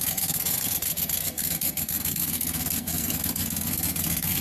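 Supercharged 581-cubic-inch Dart-block V8 of a 1979 Hondo three-point hydroplane idling steadily.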